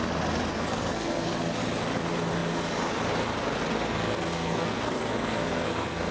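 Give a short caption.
Police helicopter's turbine engine and rotor running steadily and loudly.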